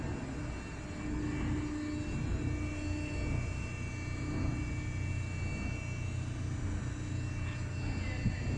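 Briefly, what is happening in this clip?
Hydraulic bagging baler's electric motor and pump running with a steady drone and a faint steady whine.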